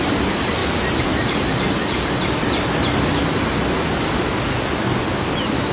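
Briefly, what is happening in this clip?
Shallow stream water running with a steady rushing sound, with a few faint high bird chirps over it.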